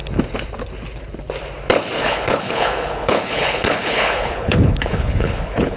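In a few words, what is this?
handgun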